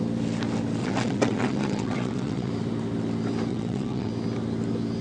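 Boat engine idling with a steady low hum. A few small clicks and rustles of hands handling corn bait come about a half to one and a half seconds in.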